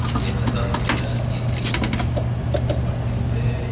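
Light clicking and rattling of multimeter test leads and probe tips being handled at a door wiring connector, as short scattered clicks over a steady low hum.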